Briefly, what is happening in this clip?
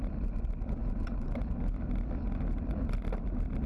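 Mountain bike ridden over rough ground, picked up by a GoPro action camera's microphone: a steady loud wind rumble on the mic, with frequent sharp clicks and rattles from the bike.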